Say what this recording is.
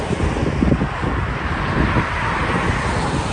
Sound effects > Vehicles
Sun Dec 21 2025 (12)
car, highway, road